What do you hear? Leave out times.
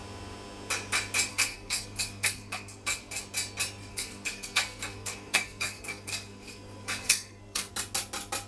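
Steel sheet pieces clinking and knocking against a steel workbench and wire frame as they are set in place.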